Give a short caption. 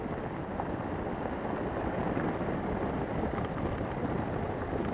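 Vehicle driving along a gravel road: steady tyre and road noise mixed with wind buffeting the microphone.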